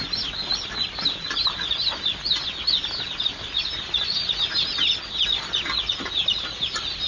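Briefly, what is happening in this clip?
A pen of hundreds of day-old chicks peeping together in a dense, continuous chorus of short, high, falling cheeps. The chicks are feeling the cold and huddling.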